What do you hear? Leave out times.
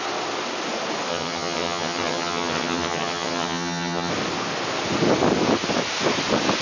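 Heavy rain pouring in a strong windstorm, a steady hiss.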